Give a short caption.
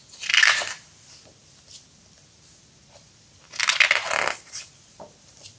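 Pages of a hardcover photobook printed on heavy coated paper being turned by hand.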